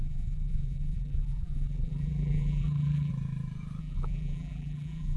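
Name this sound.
engine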